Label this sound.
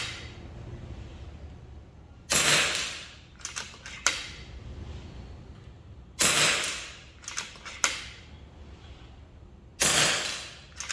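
air rifle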